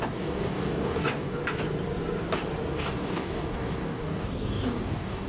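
A steady low rumble, with scattered light clicks and taps from a metal spoon scooping dragon fruit flesh into a blender jar.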